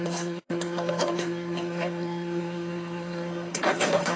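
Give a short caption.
Steady electric hum of a motor turning a plate of food.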